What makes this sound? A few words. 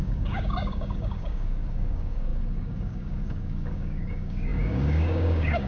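poultry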